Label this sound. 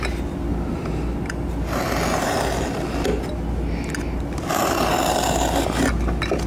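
knife cutting leather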